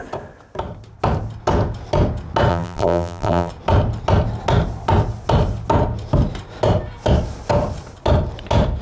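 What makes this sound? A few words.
axe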